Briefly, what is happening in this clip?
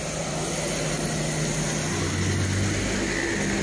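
Road traffic: cars driving past on a roadside, a steady run of tyre and engine noise.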